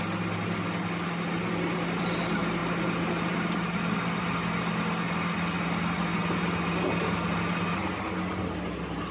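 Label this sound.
lathe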